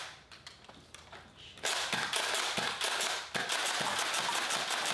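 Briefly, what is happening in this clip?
Nerf Doomlands Double Dealer, a pump-action spring blaster, being primed and fired over and over, each pump firing two foam darts at once.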